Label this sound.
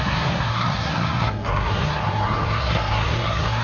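vehicle engine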